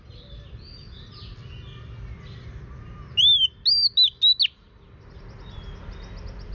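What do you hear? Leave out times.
Female oriental magpie-robin singing.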